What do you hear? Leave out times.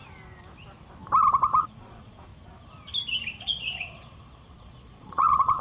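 Male zebra dove cooing.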